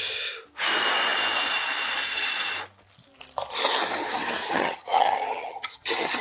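Loud slurping of ramen noodles, air and noodles drawn in hard through the lips: one long slurp of about two seconds, then several shorter slurps close together.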